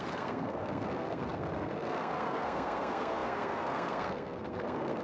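Wind rushing over the microphone while moving along a road, a steady noisy rush that swells louder for about two seconds in the middle.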